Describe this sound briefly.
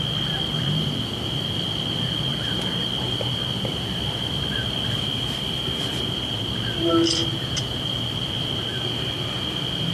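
Crickets trilling steadily in a continuous high-pitched chorus at night.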